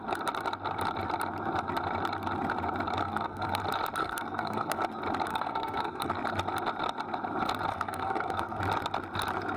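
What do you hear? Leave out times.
Steady rolling and rushing noise of a dog-drawn wheeled rig moving fast over a dirt forest trail, with wind on the microphone, continuous and unchanging.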